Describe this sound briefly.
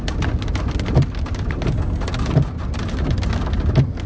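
Rain falling on wet pavement.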